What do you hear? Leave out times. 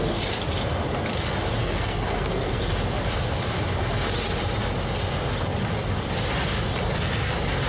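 KiwiRail DC-class diesel-electric locomotives and a freight train going by, with a steady low engine rumble.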